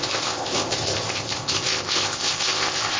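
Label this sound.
plastic pot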